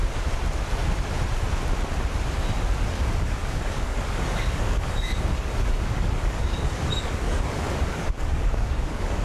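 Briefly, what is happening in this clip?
Strong wind buffeting the microphone in a steady loud roar, with the rush of the river below the bridge mixed in.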